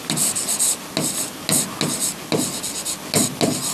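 Chalk writing on a blackboard: a string of short, sharp chalk strokes and taps, about seven in four seconds.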